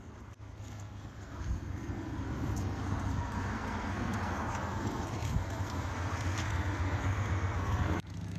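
Road traffic: a steady low motor-vehicle hum with road noise that grows louder about two seconds in.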